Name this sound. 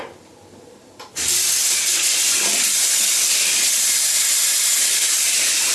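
water tap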